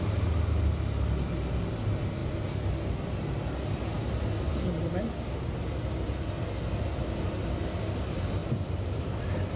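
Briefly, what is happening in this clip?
Steady street and traffic noise.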